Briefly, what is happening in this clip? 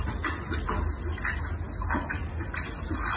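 Wet chewing and smacking from a mukbang eating video playing on a TV, with many small irregular clicks over a steady low hum.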